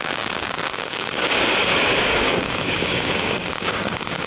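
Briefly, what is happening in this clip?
Phantom Fireworks New York Harbor Fountain, a ground fountain firework, burning with a steady hissing, crackling spray of sparks.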